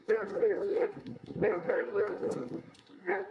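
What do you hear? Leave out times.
A leashed German Shepherd barking aggressively at a person, over and over in runs of barks broken by short pauses.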